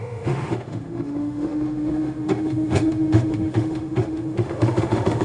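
YOKO portable computerised embroidery machine on a test run after servicing. Its motor runs with a steady whine and a few clicks, then rapid, even needle stitching starts about four and a half seconds in.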